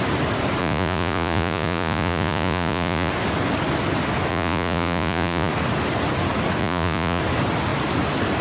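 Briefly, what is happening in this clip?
River water cascading over rock ledges in whitewater falls: a loud, steady, unbroken rush of falling water.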